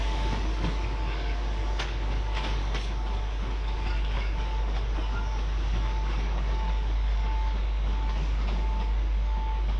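Freight train running through the station, a loud steady rumble with wheels clicking over rail joints. A warning tone beeps on and off at an even rate throughout.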